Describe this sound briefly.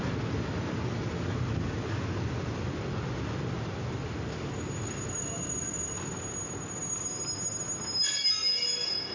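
Passenger train rumbling, heard from aboard as it slows into a halt.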